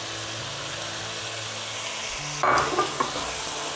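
Chopped onion, green pepper and tomato sizzling in a frying pan as they are stirred with a wooden spatula. About two and a half seconds in comes a loud knock, then two lighter ones.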